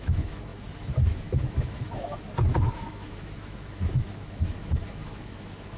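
A computer keyboard being typed on: a handful of soft, dull keystroke thumps at an uneven pace.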